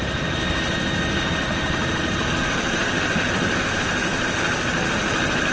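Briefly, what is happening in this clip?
Bell helicopter's engine and rotor running steadily, heard from inside the cabin as it hover-taxis low over the tarmac: a constant mechanical noise with a steady high whine on top.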